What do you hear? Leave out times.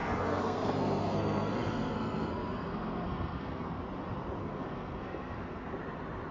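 Roadside traffic noise with vehicles going by on the highway.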